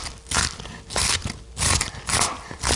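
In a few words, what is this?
knocking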